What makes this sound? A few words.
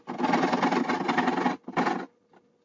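drywall knife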